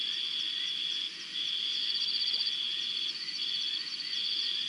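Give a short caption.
Night chorus of frogs and insects.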